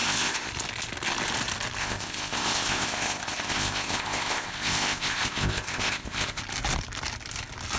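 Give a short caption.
Plastic packaging of a power supply's modular cable pack crinkling and rustling as it is opened and the cables are handled, with many scattered clicks.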